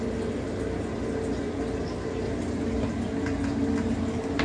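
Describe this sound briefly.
Aquarium water bubbling and trickling steadily over a steady low hum from the tank's pump.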